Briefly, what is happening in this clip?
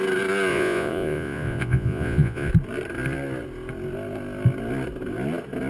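Dirt bike engine revving up and down over and over as it climbs a rocky, rutted trail, with occasional sharp knocks.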